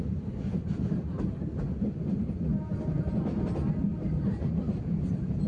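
Metre-gauge heritage train running, heard from aboard a coach: a steady low rumble of wheels on rails with occasional faint clicks over the rail joints.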